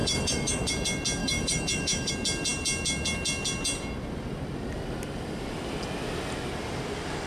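Railroad grade-crossing bell ringing rapidly, about four or five strikes a second, then stopping about four seconds in as the crossing clears. Afterwards, the steady hiss of cars driving over the crossing.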